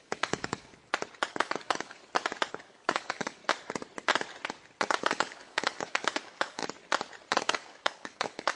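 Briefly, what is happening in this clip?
Fireworks firing a rapid, dense run of sharp pops and crackles as small aerial shells burst into crackling stars.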